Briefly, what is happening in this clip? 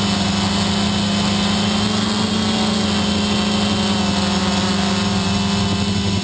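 An XP2 quadcopter's four electric motors and propellers running in flight, heard from the camera mounted on it. They make a steady hum whose pitch shifts slightly now and then as the motor speeds change.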